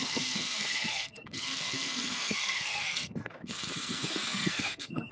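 Battery-powered torque wrench with a reaction arm running three times, a steady high whirring from its motor and gearing that lasts one to two seconds each time, as it tightens large nuts to a set torque. Short pauses separate the runs, and a fourth run begins near the end.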